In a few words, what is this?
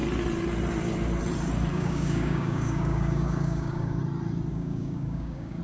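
engine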